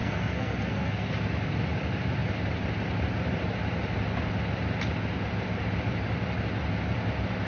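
Steady low hum of an idling engine, with one faint sharp click about five seconds in.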